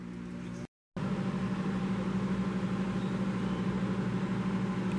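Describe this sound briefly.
Consul microwave oven running with a steady hum.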